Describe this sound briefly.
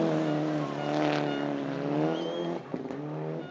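Toyota Celica GT-Four ST185 Group A rally car's turbocharged four-cylinder engine revving hard.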